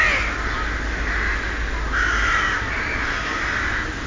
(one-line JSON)
{"title": "Kelmė, Lithuania, local crows", "date": "2019-06-12 12:30:00", "description": "every town has its local crows gathering....", "latitude": "55.64", "longitude": "22.94", "altitude": "121", "timezone": "Europe/Vilnius"}